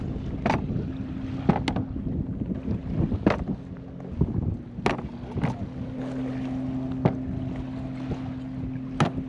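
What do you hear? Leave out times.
Cookware and dishes set down one after another on a folding metal camp table: about seven sharp clinks and knocks, over a steady low hum and wind noise.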